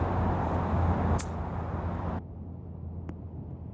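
A golf iron chipping a ball off grass: one sharp click of the clubface striking the ball about one and a half seconds in, over a steady low rumble. About a second later the sound drops much quieter, with one faint tick.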